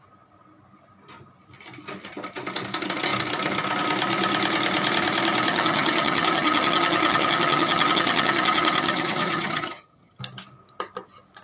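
Domestic sewing machine stitching a fabric waistband: it starts about one and a half seconds in, picks up speed to a fast, steady run, and stops suddenly about nine and a half seconds in. A few sharp clicks and snips of scissors follow near the end.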